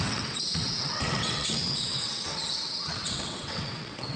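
Basketball being dribbled and bounced on a hardwood court, with sneakers squeaking sharply on the floor as players move, in a large echoing indoor hall.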